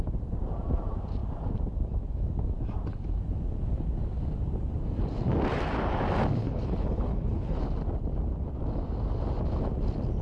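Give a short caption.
Wind buffeting an action camera's microphone in flight on a tandem paraglider.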